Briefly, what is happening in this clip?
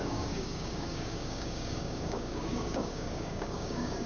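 Railway noise heard from the cab of a train standing at a station.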